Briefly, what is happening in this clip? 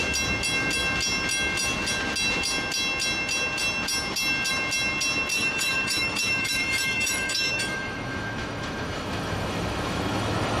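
Grade-crossing signal's mechanical bell ringing in rapid, even strokes over the rumble and clatter of tank cars rolling through the crossing. The rumble fades as the train clears.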